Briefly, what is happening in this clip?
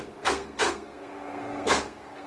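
Pneumatic coil nailer firing nails into pine wall panelling.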